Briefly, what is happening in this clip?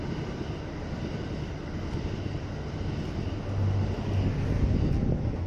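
E26-series sleeper passenger cars running past on the rails, a steady rumble of wheels on track.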